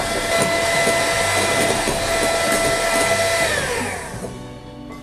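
Handheld electric mixer whirring steadily as its beaters whip egg whites. It is switched off nearly four seconds in, and its whine falls in pitch and fades as the motor winds down.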